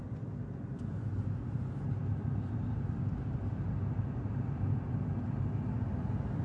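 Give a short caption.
Steady rumble of a moving car, its engine and tyre noise heard from inside the cabin.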